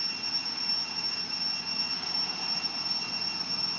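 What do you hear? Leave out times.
Steady outdoor background: a constant high-pitched whine over a low, even rumble.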